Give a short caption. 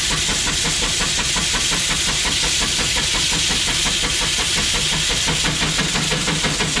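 McLaren steam road locomotive working hard against a belt-driven dynamometer.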